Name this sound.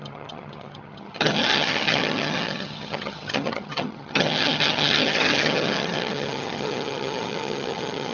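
car engine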